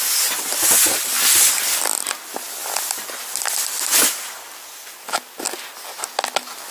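Rustling of a heavy cloth cover being pulled off the top of a wooden beehive, with scraping and handling clicks, and two sharp knocks about six and a half seconds in.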